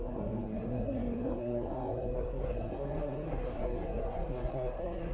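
Peugeot 206 rally car engine heard from inside the cabin, pulling hard under acceleration with its pitch climbing steadily, dipping once around two and a half seconds in and then climbing again.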